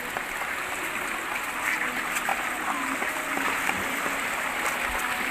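Shallow stream running over rocks: a steady rush of water, with a few faint ticks.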